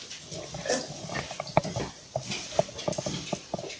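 A wooden spatula knocking and scraping against a stainless steel frying pan as rice is stirred, heard as a run of light, irregular clacks over the second half.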